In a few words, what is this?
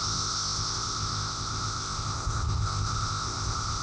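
cicada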